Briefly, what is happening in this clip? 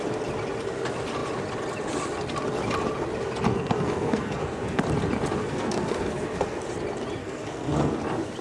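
Open safari vehicle driving on a rough dirt track: a steady wavering engine note with knocks and rattles over bumps.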